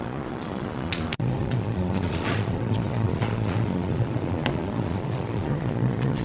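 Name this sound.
ambience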